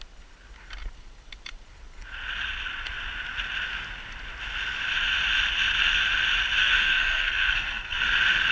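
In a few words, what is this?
wind noise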